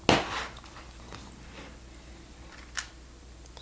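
LEGO plates being snapped onto a small brick-built car by pressing down with the thumbs: one loud click about a third of a second in, then a few faint clicks of plastic pieces, one sharper about three seconds in.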